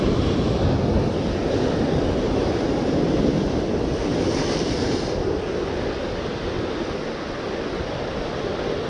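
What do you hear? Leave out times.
Ocean surf breaking and washing against a rocky shoreline, with wind buffeting the microphone.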